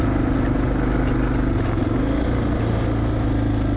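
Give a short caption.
Suzuki DR650's single-cylinder four-stroke engine running steadily as the dual-sport motorcycle rides along.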